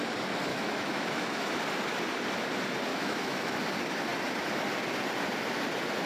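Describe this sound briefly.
Ocean surf.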